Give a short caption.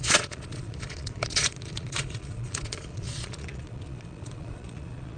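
A foil trading-card pack being torn open by hand, its wrapper crackling and crinkling in a long run of sharp crackles.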